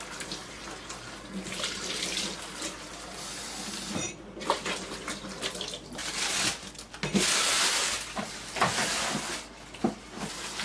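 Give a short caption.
Kitchen tap with a swivel spray head running into a stainless steel sink while lettuce is washed and torn under it, with scattered clatters.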